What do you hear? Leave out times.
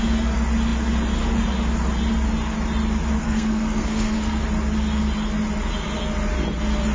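Steady road and engine noise heard inside a moving car's cabin, with a low engine drone running underneath.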